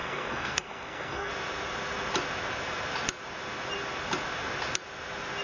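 Denshine ultrasonic dental scaler handpiece being tried out after its repair: three sharp clicks, each followed about half a second later by a brief high-pitched buzz as the working tip is touched, over a steady hiss.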